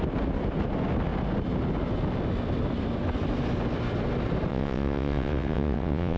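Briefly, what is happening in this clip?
Steady wind rush buffeting the microphone while riding a KTM Duke 200 at a constant speed, with the bike's single-cylinder engine running underneath.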